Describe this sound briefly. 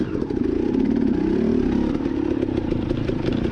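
Enduro dirt bike engine heard from the rider's own bike, revving up and down as it picks its way over rocky single-track.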